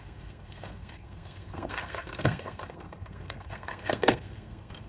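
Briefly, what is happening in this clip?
Two dogs tearing and chewing dry fronds and leaves on a wooden deck.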